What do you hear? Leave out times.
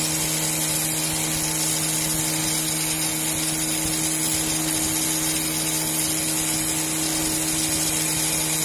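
Handheld angle grinder running steadily with an abrasive disc while a thin metal rod is held against the disc face and ground down to make it thinner, a steady motor hum under the hiss of the grinding.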